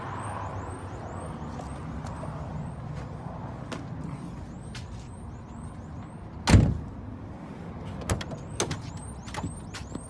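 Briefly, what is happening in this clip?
Scania G 82M fire engine's 8.5-litre diesel idling steadily.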